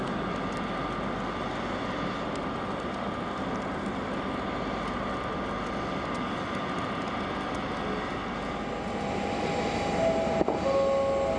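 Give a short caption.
Steady mechanical rumble and hiss while a jet airliner is de-iced.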